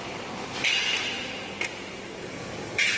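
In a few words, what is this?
hammer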